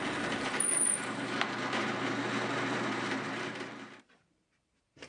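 A woodworking power tool running steadily with a motor hum, stopping about four seconds in; a couple of faint light knocks follow.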